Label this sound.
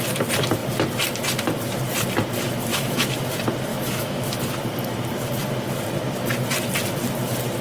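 clicks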